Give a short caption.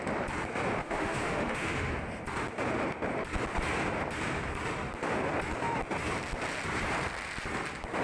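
Fireworks going off overhead in a dense, unbroken run of crackles and bangs.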